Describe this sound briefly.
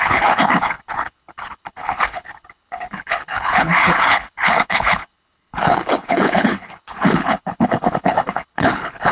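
A blade sawing and tearing through the old, perished paper cone of a Wurlitzer Magnavox loudspeaker, cutting the cone away around its rim.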